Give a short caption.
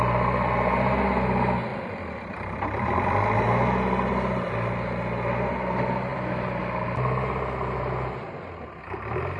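JCB 3DX backhoe loader's diesel engine running under load while it digs and dumps with its front bucket.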